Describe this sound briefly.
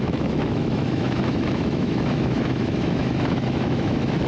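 Harley-Davidson Iron 883 Sportster's air-cooled V-twin running through a Vance & Hines exhaust while riding at cruising speed, with wind rush on the microphone.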